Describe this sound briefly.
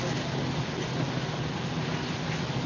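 Steady mechanical hum of a warehouse store's refrigerated display cases and ventilation.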